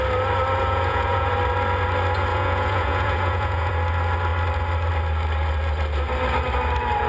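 Arctic Cat Wildcat 1000 side-by-side's 951 cc V-twin engine running under way at a steady speed, its whine easing down in pitch near the end, over a steady low rumble.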